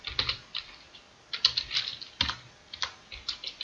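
Computer keyboard typing: short runs of quick keystrokes with brief pauses between them.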